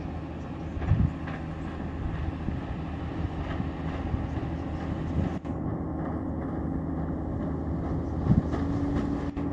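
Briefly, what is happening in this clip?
Tram 29, a heritage tram, running along its street track and getting steadily louder as it approaches and passes.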